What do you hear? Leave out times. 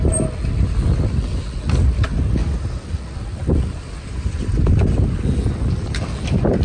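Wind noise on the microphone, a low rumble swelling and falling in gusts, with a few faint clicks.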